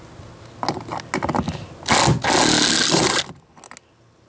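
Power screwdriver backing out the Torx screw in a door-pull cup, running in a short burst and then a longer run of about a second, about one and a half seconds in. Light clicks of the bit being seated come before it.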